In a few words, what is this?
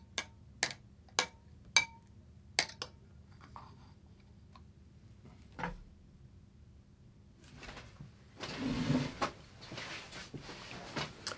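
clicks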